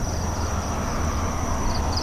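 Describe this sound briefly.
Night insects: a steady high-pitched trill throughout.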